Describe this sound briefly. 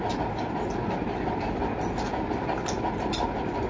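An electric fan running with a steady rushing noise, with light clicks as naan is torn and eaten by hand.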